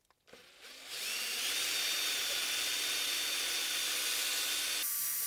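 Electric drill with a long twist bit spinning up about half a second in and running steadily, boring into the seized plastic body of an ABS wheel speed sensor in its hub carrier. The drill's whine rises as it gets up to speed, and its tone changes near the end.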